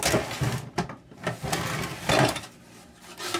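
Plastic and circuit-board parts of a dismantled flat-screen computer monitor clattering and knocking as they are handled, in several irregular bursts with the loudest clack about two seconds in.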